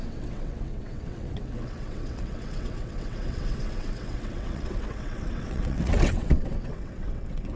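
Tata 1512 truck's diesel engine and road noise heard from inside the cab as it pulls out onto the road, a steady low rumble. A brief, louder noisy surge comes about six seconds in.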